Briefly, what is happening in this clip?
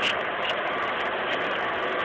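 John Deere tractor's diesel engine running steadily at full power under the load of pulling a plough, with a few short sharp clicks scattered through it.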